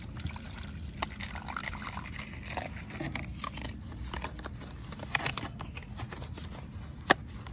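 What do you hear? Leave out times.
A dog crunching dry kibble from a plastic bowl, with many small irregular clicks.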